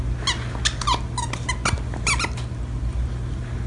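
Squeaker in a plush duck dog toy squeaked repeatedly as a dog chews it: a quick series of short, high squeaks in a few clusters over about two seconds.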